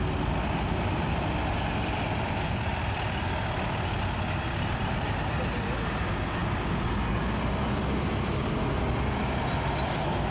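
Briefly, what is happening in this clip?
Several diesel tow trucks, flatbed car carriers and a heavy wrecker, driving slowly past one after another, their engines running steadily with a continuous low rumble.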